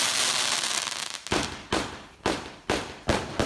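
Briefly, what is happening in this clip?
Aerial fireworks going off in rapid, repeated bangs and cracks.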